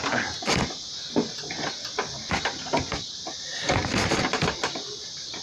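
Steady high chirring of insects, with scattered clicks and knocks as a three-wheeled bike bumps over grass: one sharp knock about half a second in and a quick cluster of rattles around three and a half seconds in.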